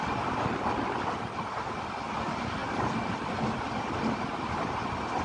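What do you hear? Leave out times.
Passenger train coach running at speed, heard from an open window: a steady rumble of wheels on the rails mixed with rushing air.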